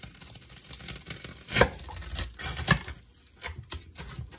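Chef's knife sawing through a crisp toasted sandwich, the toasted bread crunching and crackling under the blade, with two louder cracks about two and three seconds in.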